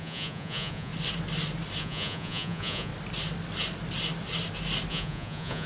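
Felt-tip marker colouring on cardstock: quick back-and-forth strokes of the nib rubbing across the paper, about three to four a second, stopping shortly before the end.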